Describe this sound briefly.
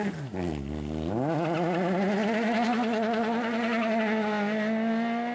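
Rally cars at full racing pace, among them a Škoda Fabia R5 and a Peugeot 208: the first accelerates hard with quick upshifts, its engine note climbing and dropping back at each change.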